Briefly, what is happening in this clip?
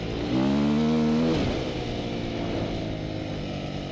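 Off-road motorcycle engine heard up close on board, revving up and falling back again and again as the throttle is opened and closed over rough ground, each burst a rising whine.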